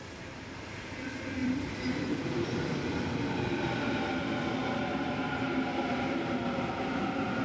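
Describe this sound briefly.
Sydney Trains Waratah (A set) double-deck electric train arriving at a platform.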